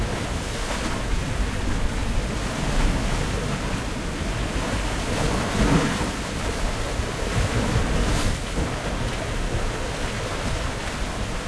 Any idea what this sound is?
Marseille - NagraVI + QTC50
Field-recording, Sea